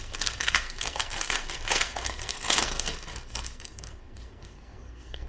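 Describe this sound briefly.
Hands opening a sealed box of trading cards: irregular crinkling and tearing of wrapper and cardboard.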